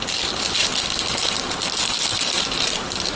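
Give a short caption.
Light clicks, taps and rustling from hands handling the small metal and plastic parts of a rebuildable tank atomizer.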